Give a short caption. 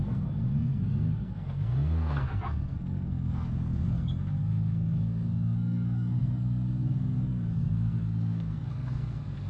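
Suzuki Samurai rock crawler's engine under load at crawling speed, revving up and down in short pulls as the rig works over concrete slabs and rocks.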